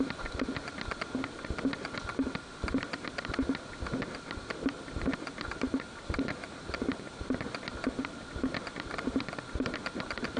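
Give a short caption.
Footsteps crunching through dry leaf litter on a woodland path.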